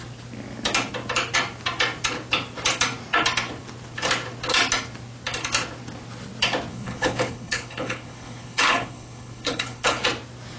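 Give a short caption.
Metal wrench clicking and clinking in short, irregular strokes as it turns a thickness planer's table adjustment screw to raise the table.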